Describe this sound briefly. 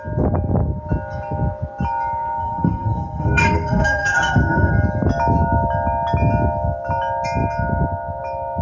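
Wind chimes struck over and over by a gust of wind, their several tones overlapping, under the low rumble of the gust.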